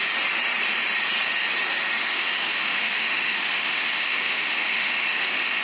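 HO-scale model Indian Railways WDM2 diesel locomotive, fitted with a Digitrax sound decoder, hauling a long train of about twenty wagons on the layout: a steady, even whirring hiss from the running train.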